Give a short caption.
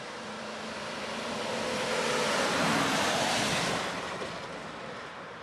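Emergency vehicles on call passing close one after another with sirens sounding.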